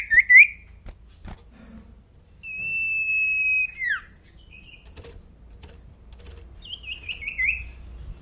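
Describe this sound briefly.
Young caged common iora (cipoh) singing in short bursts.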